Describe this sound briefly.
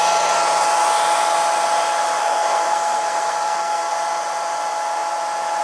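Handheld hair dryer switched on, its motor whine rising briefly in pitch as it spins up.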